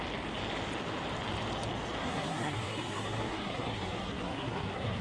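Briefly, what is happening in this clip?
Steady street and riding noise picked up on a moving bicycle.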